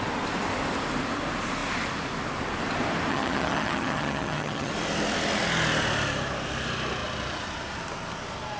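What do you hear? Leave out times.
Road traffic going by on a street.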